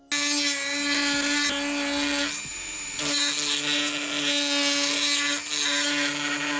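Handheld rotary tool with a grinding-stone bit switching on about three-quarters of half a second in and running with a steady high whine and rasp as it grinds at black plastic. The whine drops out briefly about two and a half seconds in, then comes back.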